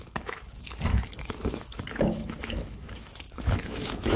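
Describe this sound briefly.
Close-miked eating: a person biting and chewing braised pork back ribs coated in kimchi-stew sauce, with many small wet clicks from the mouth and the sticky meat.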